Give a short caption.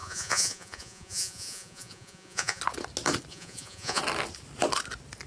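Small plastic capsules being handled and snapped open, with crinkling and rustling as glitter flakes and confetti are shaken out of them. There are a few sharp plastic clicks.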